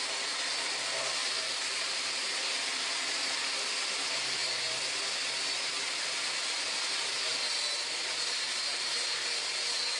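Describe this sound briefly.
Handheld grinder running steadily against the rusty steel of a Ford Model A frame, stripping rust off the rail. It starts up at once and keeps an even, high-pitched grinding noise throughout.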